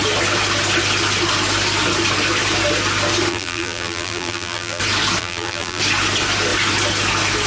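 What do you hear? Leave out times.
Water splashing steadily into an aquarium as it is refilled, with a thin stream poured slowly from a plastic jug trickling into the surface. A low steady hum runs underneath.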